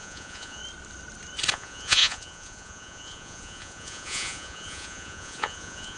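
Night insect chorus: crickets chirping about four times a second over a steady high trill. Two sharp clicks about one and a half seconds in as a two-piece spear is twisted apart at its joint, then a brief rustle near the middle.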